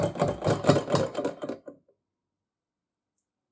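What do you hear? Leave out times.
Cast-iron weight set down on the copper pan of an antique kitchen spring scale.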